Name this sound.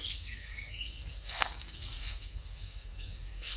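insects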